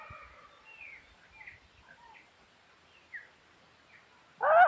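Scattered faint bird chirps over a quiet background. Near the end, a loud run of quick rising-and-falling calls begins, about six a second.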